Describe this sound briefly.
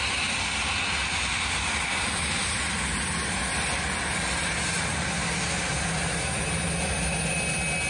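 Cessna Citation X business jet taxiing, its two Rolls-Royce AE 3007 turbofans at taxi power: a steady whine and rush that grows gradually louder as the jet draws near.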